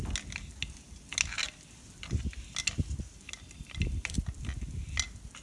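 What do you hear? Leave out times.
Hand-lever grease gun pumping grease into a tiller's dog clutch housing: a run of irregular clicks from the lever with wet squelches of grease being forced in.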